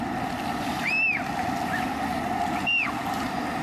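Steady rushing spray of splash-pad fountain jets. Over it come two short, high squeals that rise and fall, about a second and a half apart, and these are the loudest sounds.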